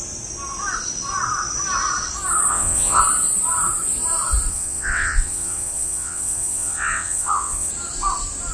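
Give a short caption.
Crows cawing repeatedly, over a steady high insect buzz.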